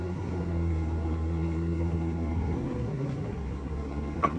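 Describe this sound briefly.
2007 MCI D4500CL coach's Caterpillar C13 ACERT diesel engine heard from on board, pulling away and accelerating.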